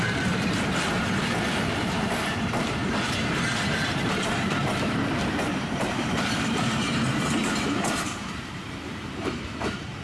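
Passenger coaches of the Khyber Mail express rolling past close by, with steady wheel noise and a run of clattering clicks over the rail joints. It grows quieter about seven and a half seconds in as the last coach draws away.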